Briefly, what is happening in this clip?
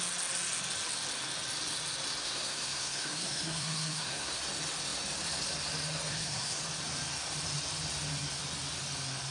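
Model steam locomotives (Bachmann 4-4-0s) running on the track: a steady whirr of small electric motors and gearing, with a low hum that swells and fades as they go round.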